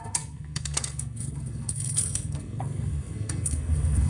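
A motor vehicle's engine running and growing steadily louder, with light metallic clinks from a metal cover plate being handled and lifted off.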